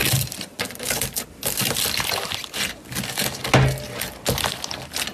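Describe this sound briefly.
Slime being pressed, squeezed and kneaded by hand: quick runs of small crackling pops and squelches from air pockets bursting in the slime.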